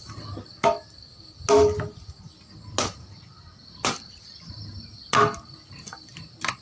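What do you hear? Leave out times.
Machete chopping dry branches.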